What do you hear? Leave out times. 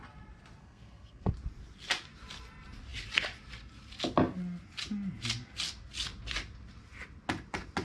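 Rubber grip being worked down over a cricket bat handle by hand.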